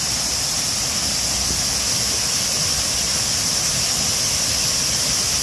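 Steady outdoor ambience in woodland: a continuous high insect drone over a low, even rushing hiss.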